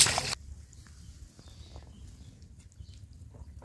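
Footsteps splashing through shallow water in long grass, cut off abruptly about half a second in. Then a quiet outdoor background with a few faint ticks and taps.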